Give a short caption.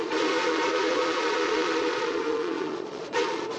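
Steam locomotive whistle, a chime of several notes sounding together, blown in a long run of blasts. The first blasts are long.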